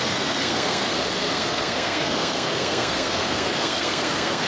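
Muddy floodwater rushing and churning past an earthen bank: a steady, loud rush of water.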